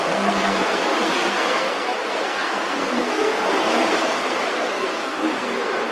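Steady rushing of water, an even noise that holds without breaks or distinct events.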